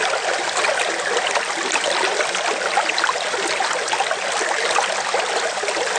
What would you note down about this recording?
From the mountain lake called Akna Lich (alt: 3025m), a small stream is flowing.